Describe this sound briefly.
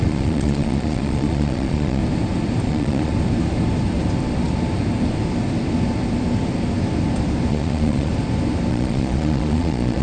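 Steady cabin noise of an Airbus A380 climbing after takeoff: its jet engines and the rush of air heard from inside, a deep even rumble with a faint steady hum.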